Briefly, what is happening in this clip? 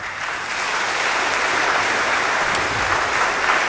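Audience applause breaking out after a brief silence and continuing steadily.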